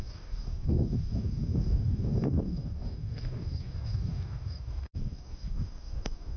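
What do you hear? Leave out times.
Footsteps of a hiker walking on a mowed grass path, with low rumbling on the microphone.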